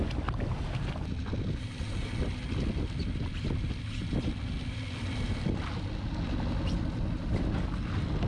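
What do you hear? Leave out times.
Water rushing along the hull of a moving boat, with heavy wind buffeting the microphone.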